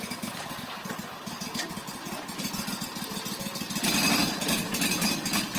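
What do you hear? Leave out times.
Small tiller outboard motor on a flat-bottom boat running at low speed while the boat is driven onto its trailer.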